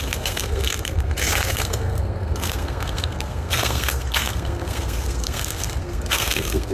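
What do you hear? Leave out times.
Footsteps crunching and crackling irregularly through dry leaves and brush.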